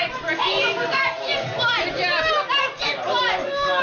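Loud, overlapping voices of children and adults talking and calling out at once, with no single voice standing out.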